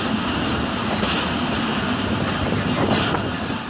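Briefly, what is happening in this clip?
Passenger train coaches running at speed, heard from an open door of the moving train: a loud, steady rumble of wheels on rails, with scattered clicks as the wheels cross rail joints.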